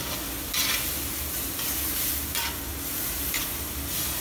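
A flat metal spatula stirring diced ridge gourd and potatoes in a brass wok over a steady sizzle, knocking sharply against the pan about three times.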